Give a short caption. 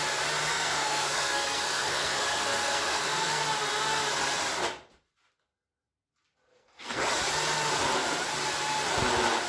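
Makita 36-volt cordless chainsaw cutting into a block of ash: a steady electric motor-and-chain whine.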